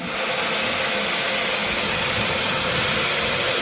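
A steady, even hiss, like blowing air or fan noise, with a faint steady tone underneath.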